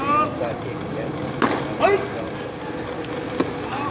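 Baseball field sounds: voices calling out in the first half second and again around two seconds in, and one sharp crack about one and a half seconds in, the loudest sound.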